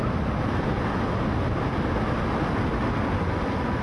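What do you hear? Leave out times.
Hurricane-force wind blowing steadily and loudly, buffeting the microphone, with small swells as gusts come through.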